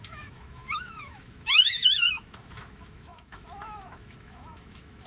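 Newborn puppy crying in several short, high-pitched squeals while the mother dog licks it. The loudest is a wavering squeal of just under a second, about one and a half seconds in.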